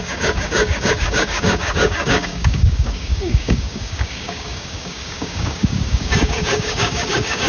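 Silky GomBoy folding hand saw cutting through a dead branch in quick back-and-forth strokes. It pauses for a few seconds in the middle, with a few knocks, then starts sawing again.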